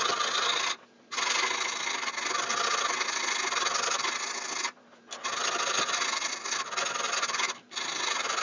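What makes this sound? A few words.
file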